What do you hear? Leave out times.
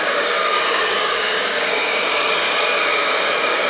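Handheld hair dryer running steadily, its air stream blowing wet acrylic paint across a canvas.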